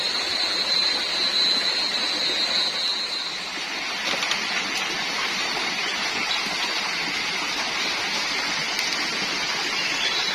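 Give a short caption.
Rainforest ambience: a steady rushing hiss like a running stream.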